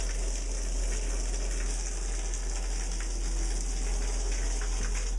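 Water running steadily from a bathroom shower, a constant hiss that cuts off suddenly at the end.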